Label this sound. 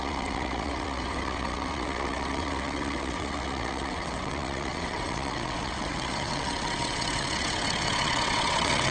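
truck engine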